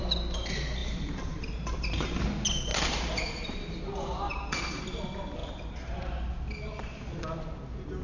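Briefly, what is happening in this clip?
Badminton play in a large echoing sports hall.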